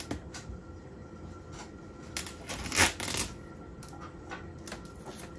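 Packing tape crinkling and peeling as a cat tugs at it with its claws and teeth: a few light clicks and rustles, then a louder tearing rasp about two and a half seconds in.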